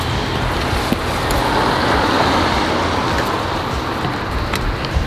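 Steady street traffic noise, a continuous rumble and hiss of passing vehicles, picked up by an on-camera shotgun microphone, with a few faint clicks.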